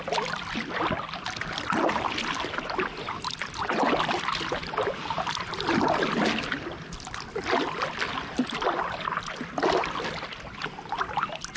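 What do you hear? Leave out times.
Kayak paddle strokes.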